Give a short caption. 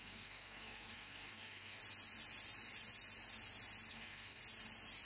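Fresh beef patties sizzling on a hot flat-top griddle while one is pressed flat with a burger press: a steady, high hiss.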